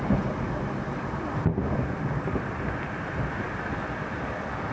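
Aerial firework shells bursting: one sharp bang about one and a half seconds in, with a couple of fainter pops before it, over a low steady rumble of background noise.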